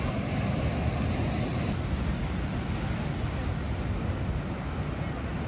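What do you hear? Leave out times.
Ocean surf breaking on a sandy beach, mixed with wind buffeting the microphone, a steady noise heaviest in the low end.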